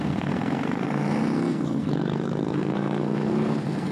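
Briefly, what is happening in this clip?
Several cruiser motorcycle engines running as the bikes ride slowly past, their pitch rising and falling as they go by.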